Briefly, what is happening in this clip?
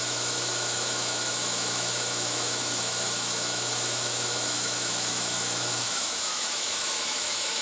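Electric grinder running steadily with a motor hum.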